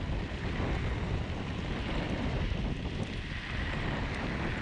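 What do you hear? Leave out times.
MetroboardX electric skateboard's air-filled tyres rolling steadily over a gravel trail, a continuous rumble, with wind buffeting the microphone.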